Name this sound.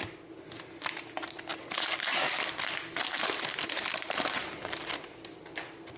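card pack wrapper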